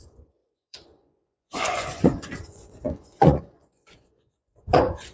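An alternator being worked out of its mount by hand in a cramped engine bay: irregular metal clunks, clinks and scrapes in several short bursts as it is twisted and pulled loose.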